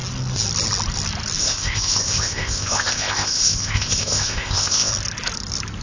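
Water swishing faintly around a wading angler's waders and landing net, over a steady low rumble.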